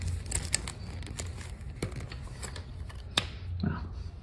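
Light clicks and rattles of the throttle cable ends and fittings being worked free of a Harley Sportster 883's carburetor, with a sharper click about three and a half seconds in. A steady low hum runs underneath.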